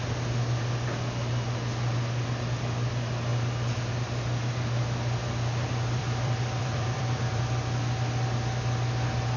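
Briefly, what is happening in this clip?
Steady low electrical hum from a running appliance, over a constant hiss.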